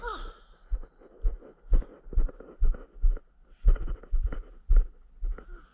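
Footsteps of a person walking, about two steps a second, heard as low thumps, going from a wooden deck onto paving. A short whining sound with falling pitch comes right at the start.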